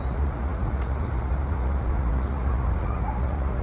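Outdoor pond-side ambience: a steady low rumble with a few faint bird chirps near the end and a single sharp click about a second in.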